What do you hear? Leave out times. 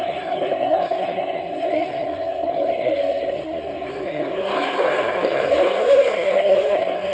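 Indistinct voices of players and spectators echoing in a large ice rink.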